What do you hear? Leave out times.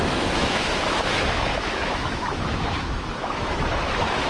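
Ocean surf breaking and washing up the beach in a continuous rush of water that rises and falls as each wave comes in and draws back. Wind buffets the microphone underneath it.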